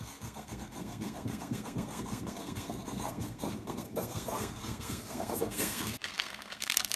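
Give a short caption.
Charcoal scraping and rubbing across drawing paper in quick back-and-forth strokes, a dry rasping scratch.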